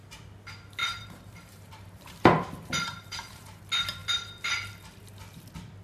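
A hand mixing raw meat and spices inside a stainless steel pressure cooker: the steel pot clinks and rings several times as the hand knocks against it, with one louder knock about two seconds in.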